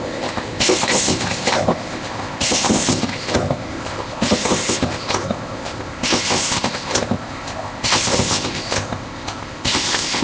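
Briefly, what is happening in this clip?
Model CP-50A automatic turntable cartoning machine running.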